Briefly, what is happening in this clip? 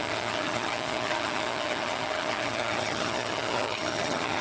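Vacuum cleaner running steadily over a rug, with a steady high motor whine.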